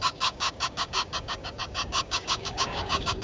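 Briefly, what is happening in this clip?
Animal calls.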